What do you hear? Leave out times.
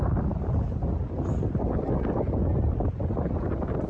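Wind buffeting a phone's microphone outdoors.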